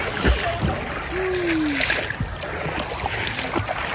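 Seawater sloshing and splashing close to the microphone as people swim in the surf, with irregular sharp splashes.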